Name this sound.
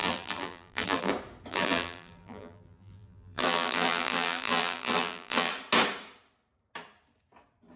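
hammer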